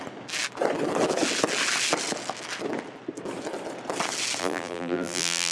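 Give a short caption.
Aerial fireworks going off in rapid succession: dense crackling and popping over repeated bangs.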